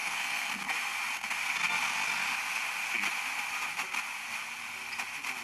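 Steady FM radio static hissing from a Trevi 12-band pocket radio's speaker as its tuning wheel is scrolled by hand between stations, with a few faint clicks and brief fragments of sound in the noise.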